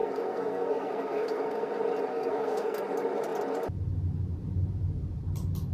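Computer mouse clicking a few times as calendar options are selected, two quick clicks near the end. A steady hum runs under the first four seconds and cuts off suddenly.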